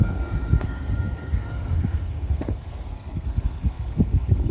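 Field insects, crickets by their sound, chirping in a steady rhythm of about three chirps a second. Wind rumbles irregularly on the microphone underneath.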